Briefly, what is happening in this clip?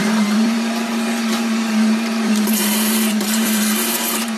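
Portable electric pressure washer running, its motor pump humming steadily while a water jet hisses against the washing machine's plastic tub.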